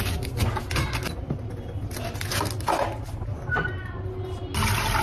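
Kitchen knife cutting through a cauliflower's stalk and leaves on a cutting board: a series of short cutting and snapping sounds, the two loudest about three seconds in. About four and a half seconds in, a tap starts running into a bowl in a sink.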